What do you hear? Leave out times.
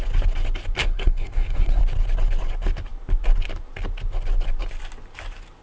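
A plastic zip tie stirring two-part epoxy on a piece of cardboard on a wooden bench: irregular scraping and small taps over low dull thuds.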